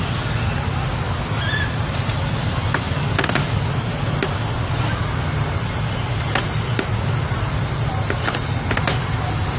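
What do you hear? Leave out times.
Outdoor ambience.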